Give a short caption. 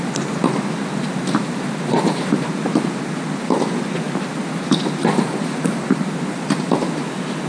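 Tennis ball hit back and forth in a rally.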